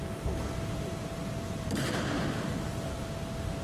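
A kendo strike about two seconds in: a sudden sharp crack and thud of the bamboo shinai hitting and the striker's foot stamping on the wooden gym floor, with a noisy tail that fades over about a second.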